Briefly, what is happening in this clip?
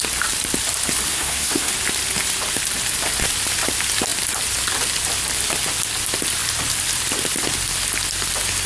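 Steady rain falling, with many separate drops striking close by as sharp little ticks over an even hiss.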